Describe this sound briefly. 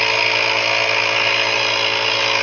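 A few faint clicks.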